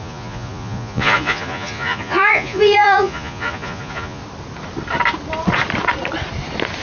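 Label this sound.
voice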